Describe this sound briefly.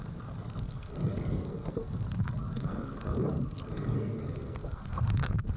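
Muffled underwater water noise, sloshing and gurgling as heard through an underwater camera's housing, with a few sharp knocks.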